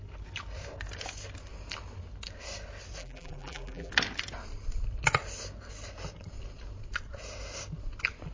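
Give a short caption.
Close-up eating sounds: crisp panipuri (phuchka) shells cracking and being crunched and chewed, with small clicks and squelches as a shell is broken open with the fingers and filled with ghugni.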